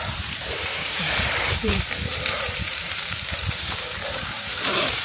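Fried rice sizzling on a hot griddle pan over a portable gas stove: a steady crackling hiss with many small pops.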